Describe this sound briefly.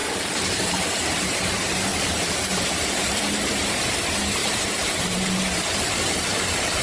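Heavy rain pouring down on a cobbled street, a steady hiss of falling water.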